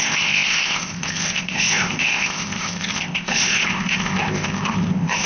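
Cooked crab and cockle shells being cracked and picked through by hand, in irregular crunching, crackling bursts over a low steady hum.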